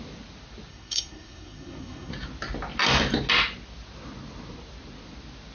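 Small hard clicks and knocks from handling a disassembled lock core and small steel tools on a wooden tabletop: a light click about a second in, then a louder clatter of two or three knocks around the middle.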